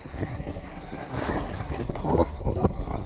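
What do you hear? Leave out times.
Wind buffeting the microphone of a phone carried by a skier moving downhill, mixed with the hiss and scrape of skis on packed snow.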